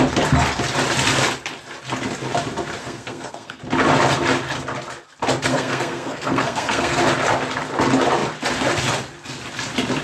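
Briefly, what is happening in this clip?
Water splashing and soapy skin being scrubbed as a person washes himself in a bath, in uneven surges with short pauses.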